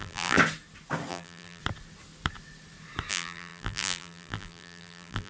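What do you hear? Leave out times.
Handling noise from a zoom eyepiece being held and turned in the hand: scattered small clicks and a few short scuffs.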